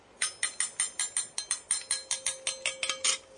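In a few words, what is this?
spoon and bowl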